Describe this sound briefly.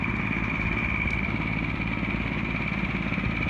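Hammerhead Torpedo kids' go-kart engine, a small single-cylinder four-stroke, running steadily at low speed, with a steady high-pitched whine over the engine note.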